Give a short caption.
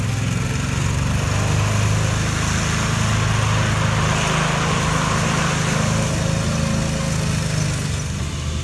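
John Deere zero-turn riding mower running steadily under way, its engine a continuous low drone.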